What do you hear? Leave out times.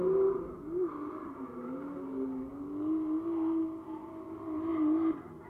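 Drift cars' engines revving on and off the throttle through a corner, pitch rising and falling.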